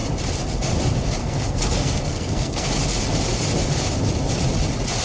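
Hurricane eyewall winds and driving rain buffeting a vehicle, heard from inside it: a loud, steady rushing noise with a heavy low rumble that swells and eases slightly with the gusts.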